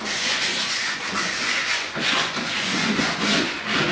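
Sandpaper rubbed by hand across a fiberglass door in repeated back-and-forth strokes, about two a second, scuff-sanding the old stain and polyurethane finish smooth before priming.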